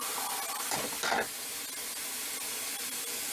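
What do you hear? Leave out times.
Teeth being brushed with a toothbrush, over a steady hiss that runs throughout, with a few brief knocks.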